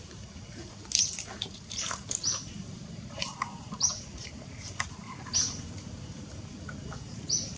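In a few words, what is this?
animal calls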